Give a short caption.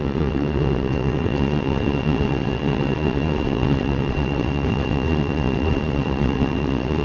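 Jet airliner cabin noise in flight: a steady, even rush of engine and airflow noise, deepest in the low end.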